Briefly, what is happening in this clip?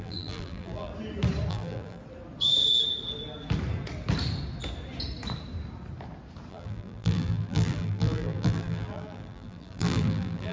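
Indoor volleyball rally in an echoing gymnasium: sharp smacks of the ball being served, passed and hit, with short high sneaker squeaks on the wooden floor.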